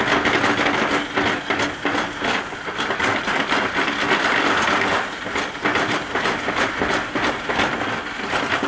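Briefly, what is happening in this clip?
Summer toboggan sled running fast down a metal trough track, rattling and clattering continuously with a steady hum underneath.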